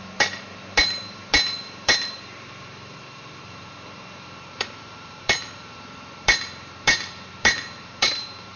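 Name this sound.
hammer on anvil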